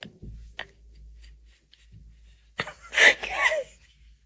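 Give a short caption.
Women laughing hard and nearly silently.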